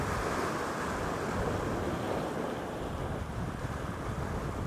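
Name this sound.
wind and waves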